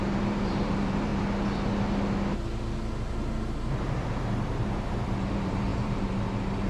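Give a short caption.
Propane-powered Hyster forklift engine running steadily while its backup alarm beeps in spells.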